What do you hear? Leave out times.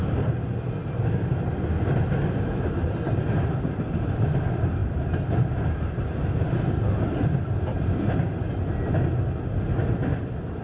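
CSX double-stack intermodal freight train passing, its well cars rolling by with a steady, heavy rumble of steel wheels on the rails.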